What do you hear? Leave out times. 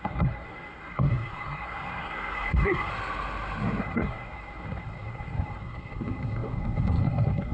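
Mountain bike rolling down a wet, muddy dirt road: a steady rumble of knobby tyres on wet mud that grows louder.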